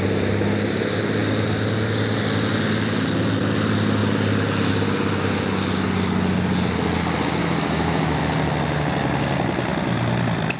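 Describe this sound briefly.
John Deere farm tractor's diesel engine running hard at full throttle, pulling a loaded sled with black smoke from the stack.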